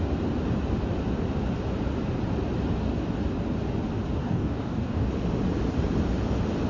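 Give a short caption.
Hurricane Irma's wind heard from inside a house.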